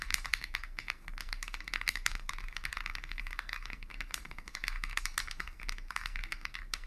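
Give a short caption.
Typing on an Akko ACR Pro Alice Plus keyboard fitted with lubed Akko Vintage White linear switches: a dense, steady stream of keystrokes.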